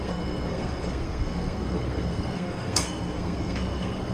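A single sharp click about two and a half seconds in, from handling a new GoPro 9 Black while it is being opened, over a steady low background hum.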